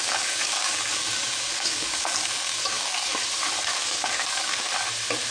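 Dry spiral pasta being stirred with a wooden spatula through sizzling tomato masala in a pot: a steady frying hiss with many small clicks and scrapes of pasta and spatula against the pan.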